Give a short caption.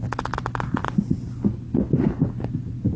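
Phone handling noise.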